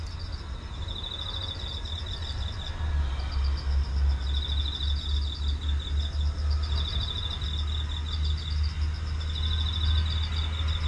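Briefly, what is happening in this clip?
Repeated high-pitched chirping trills, two steady pitches taking turns in short phrases, over a steady low rumble.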